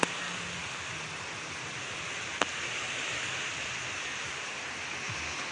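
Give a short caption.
Small sea waves breaking and washing up a beach, a steady surf hiss.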